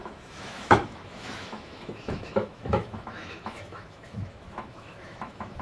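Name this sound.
rubbing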